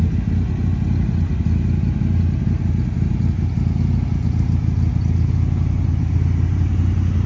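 1966 Corvette's 396 big-block V8 idling with a steady low rumble.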